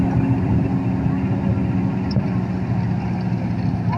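Kobelco hydraulic excavator's diesel engine running steadily while the boom lifts a bucket of river rocks, with a single sharp knock about two and a half seconds in.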